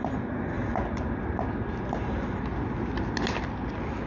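A few sharp taps about two-thirds of a second apart, then a loud crack of a cricket bat striking the ball about three and a half seconds in.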